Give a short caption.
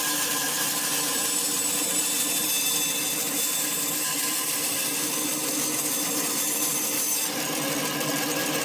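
Bandsaw running with a steady hum while its blade cuts a thin strip of wood along a curved paper template.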